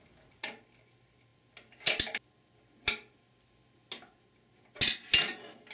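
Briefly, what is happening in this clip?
A 13/16-inch steel wrench clinks on the manual valve lever nut and against the aluminium transmission case as the nut is tightened in short strokes.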